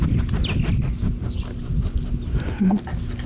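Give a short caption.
A dog panting and snuffling right up close to the microphone.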